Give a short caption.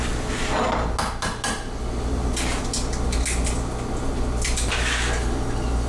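An egg cracked against a glass bowl and the glass bowls clinked and set down on a stone counter: scattered sharp taps and knocks. A steady low hum runs underneath.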